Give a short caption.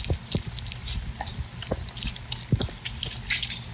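Puppy lapping up milk, a run of small irregular wet clicks and smacks from its tongue and mouth, over a steady low hum.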